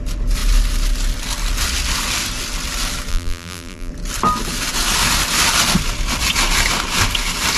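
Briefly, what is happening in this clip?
A thin plastic food bag crinkles and rustles as it is handled and filled with rice and water, with water pouring into it and small clicks and taps.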